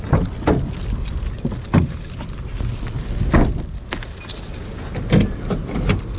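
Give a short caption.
Irregular knocks and thumps from someone handling things and moving about at a parked car.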